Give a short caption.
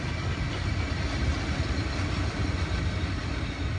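SBB Ae 6/6 electric locomotive running light past at low speed.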